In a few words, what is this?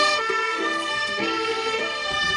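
siren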